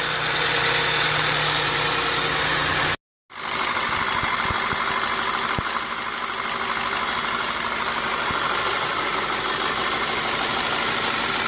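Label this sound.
car engine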